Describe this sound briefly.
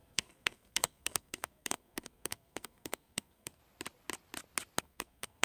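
Close-up rustling and scraping of hands and eyebrow-grooming tools.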